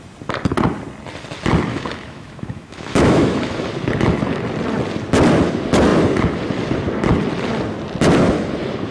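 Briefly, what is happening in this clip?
Heron Cake 456, a 178-shot firework cake of up to 30 mm calibre, firing.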